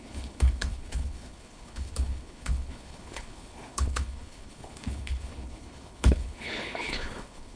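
Computer keyboard being typed on: slow, irregular single keystroke clicks with soft thuds under them.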